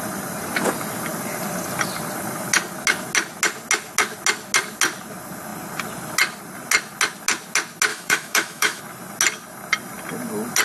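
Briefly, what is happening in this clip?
Hammer blows, sharp and ringing.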